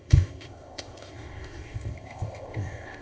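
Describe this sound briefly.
Scattered small clicks and taps of a screwdriver and the metal key blade against the plastic case of a Chevrolet flip-key fob being worked open.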